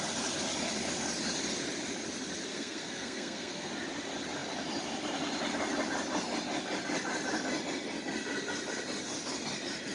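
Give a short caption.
Freight train cars of a mixed train (boxcars, gondolas, covered hoppers) rolling past close by: a steady rumble of steel wheels on rail with the clickety-clack of wheels over rail joints.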